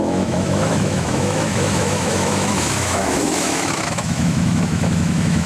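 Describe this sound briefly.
ATV engines revving as the quads wade through shallow water, their pitch rising and falling, over the rush of water splashing off the wheels and wind on the microphone.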